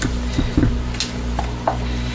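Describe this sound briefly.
A handful of soft knocks and scrapes from a silicone spatula scooping thick, accelerated soap batter out of a plastic pitcher into a loaf mold, over a steady low hum.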